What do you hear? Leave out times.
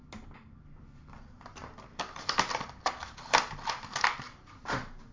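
Hands handling trading-card boxes and packaging.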